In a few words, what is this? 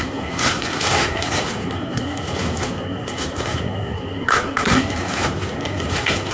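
plastic bag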